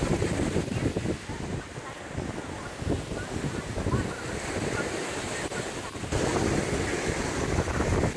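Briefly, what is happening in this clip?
Gusty wind buffeting the microphone over the wash of waves breaking on a lakeshore, rough and uneven throughout.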